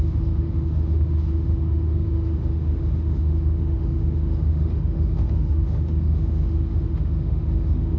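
Scania OmniCity bus's diesel engine running steadily, heard from inside the passenger cabin: a constant low drone with a steady hum.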